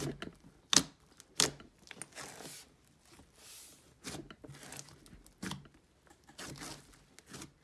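A huge mixed batch of slime being kneaded and squeezed by hand, giving irregular sharp crackles and pops with softer squishing between them.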